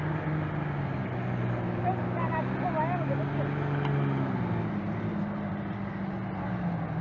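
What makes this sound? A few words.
race car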